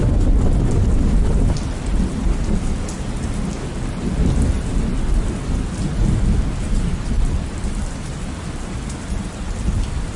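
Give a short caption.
Steady rain with rolling thunder.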